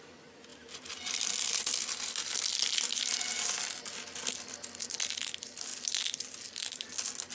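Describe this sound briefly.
Hands squeezing, stretching and poking slime in a run of short clips: sticky crackling and popping, with foam beads in the slime crunching.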